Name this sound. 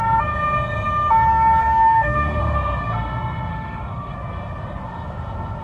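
siren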